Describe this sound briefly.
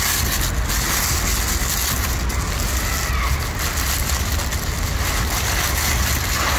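Steady rumble of road traffic.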